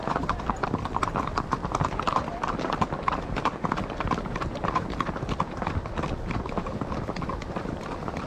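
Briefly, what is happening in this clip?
Hooves of several ridden horses clip-clopping on an asphalt road, many hoofbeats overlapping in a quick, uneven patter.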